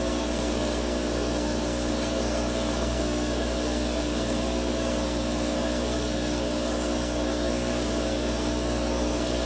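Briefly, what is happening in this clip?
Steady hum of aquarium pump equipment: a constant low drone with a few held tones over a faint hiss, unchanging.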